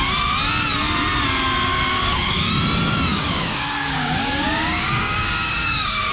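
Protek 35 cinewhoop quadcopter's brushless motors whining, heard from its onboard GoPro, the pitch rising and falling again and again as the throttle changes in flight.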